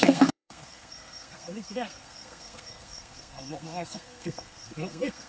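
Insect chirping: a high, steady tone in even pulses about five times a second, with a few faint short calls that rise and fall in pitch.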